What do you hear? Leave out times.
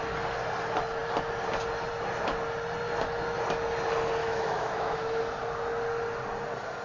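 Vacuum cleaner running steadily on carpet, a constant motor whine over a rushing of air, with scattered sharp ticks as grit and debris are picked up during a thorough pre-vacuum of heavily soiled carpet.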